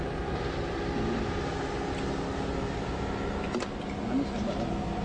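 A steady motor drone with several held tones over a low rumble, and one sharp click a little under four seconds in.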